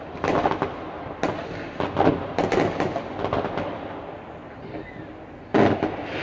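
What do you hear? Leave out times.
New Year's Eve fireworks going off all across a town: a dense, irregular stream of overlapping bangs and pops, some near and some distant.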